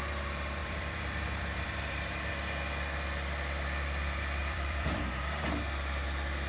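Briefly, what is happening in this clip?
Bobcat T76 compact track loader's four-cylinder turbo diesel engine running steadily as the machine drives and works.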